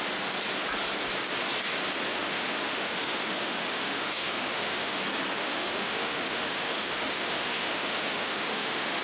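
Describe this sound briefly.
Steady rain: an even hiss, strongest in the high range.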